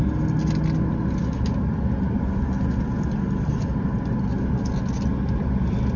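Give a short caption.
Steady low rumble of a car running, heard from inside the cabin.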